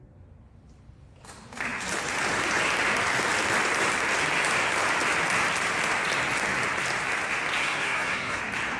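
Audience clapping, beginning about one and a half seconds in, just after the choir's last chord has died away. It holds steady and fades near the end.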